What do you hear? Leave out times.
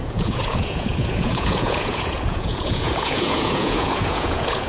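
Shallow bay water sloshing and lapping close to the microphone.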